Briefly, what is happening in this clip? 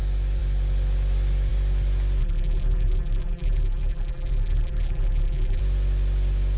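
Subaru WRX turbocharged flat-four idling steadily on a cold start, heard at the quad tips of a Cobb titanium cat-back exhaust fed by a Killer Bee header and Cobb catted J-pipe. It is a steady, deep exhaust note that does not rise or fall.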